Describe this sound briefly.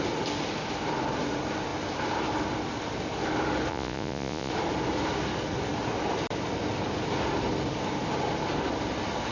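Plastic recycling line machinery running.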